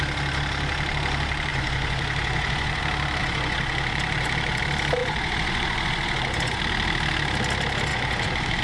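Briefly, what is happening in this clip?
O&K RH 1.17 mini excavator's diesel engine running steadily as the machine drives on its tracks, which have freshly repaired sprockets and rollers.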